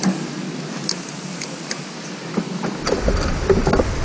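Light scattered ticks and taps from hands handling fishing tackle and a steel bait bucket. About three seconds in a low rumble sets in, and a single sharp, loud click follows near the end.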